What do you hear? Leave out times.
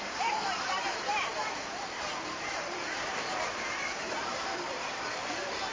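Fairground crowd chatter: many indistinct voices, with scattered higher children's voices, over a steady hiss.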